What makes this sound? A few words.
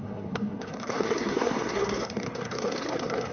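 sewing machine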